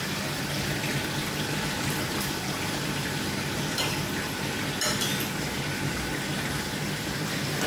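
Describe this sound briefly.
Aquarium water circulating: a steady bubbling trickle over a low hum.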